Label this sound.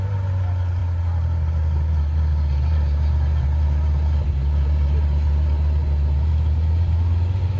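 car engine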